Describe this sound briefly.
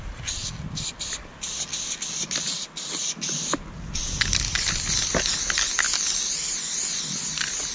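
Aerosol spray-paint can hissing in repeated bursts of varying length with short pauses between, as a colour fill is sprayed onto a wall.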